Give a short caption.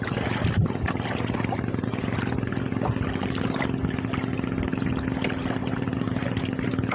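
Water being bailed out of a small wooden boat with a plastic jerrycan: pouring and trickling.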